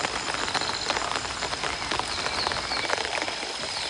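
Light rain pattering faintly, a dense spray of tiny ticks, with a thin steady high tone running under it.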